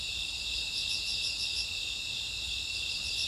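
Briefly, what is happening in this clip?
Night insect chorus: several steady high-pitched trills.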